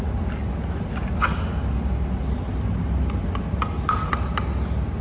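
Plastic toy pastries clicking and tapping against each other in the hands: one sharp tap about one and a half seconds in, then a quick run of about six light clicks around the middle. A steady low background rumble runs underneath.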